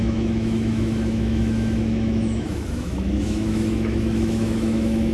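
A steady low engine hum, like a vehicle idling nearby. Its pitch dips and recovers about two and a half seconds in. Near the end comes a short rising call, the loudest sound.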